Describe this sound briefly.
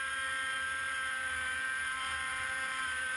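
Polaris RMK snowmobile's two-stroke engine running hard at steady high revs.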